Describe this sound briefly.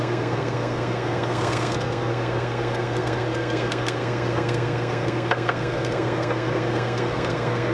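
Chocolate enrobing machine running steadily.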